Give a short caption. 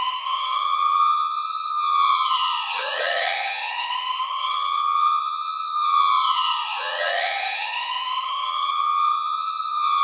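Siren wailing steadily.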